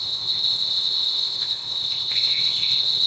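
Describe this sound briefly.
Insects droning in a loud, steady, high-pitched chorus.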